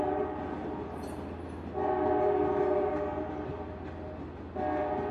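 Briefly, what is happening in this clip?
Long Island Rail Road train of C3 bilevel coaches hauled by a diesel locomotive.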